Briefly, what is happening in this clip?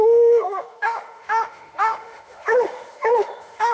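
Coonhound barking treed at the base of a tree.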